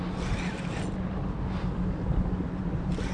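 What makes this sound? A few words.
boat motor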